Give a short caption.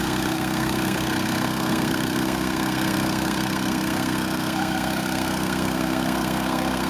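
Petrol-engine inflator fan running steadily, blowing cold air into a hot-air balloon envelope during cold inflation.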